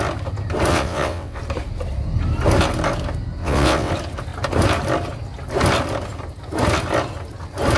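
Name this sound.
motorcycle kick-start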